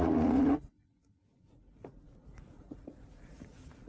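The end of a voice cut off abruptly under a second in, then a moment of dead silence. After that comes faint quiet room tone with a few soft clicks and rustles.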